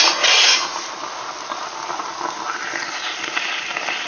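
Stovetop cooking: two short hissing bursts about half a second apart, then a faint, steady hiss from the pancake frying in its pan on the gas burner.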